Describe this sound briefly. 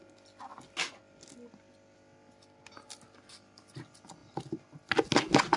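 A small pet scrabbling and scratching on its homemade stick-and-paper house, with scattered light clicks.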